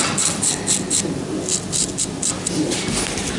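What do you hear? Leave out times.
Turkish straight razor scraping beard stubble from the jaw and neck in short, quick strokes.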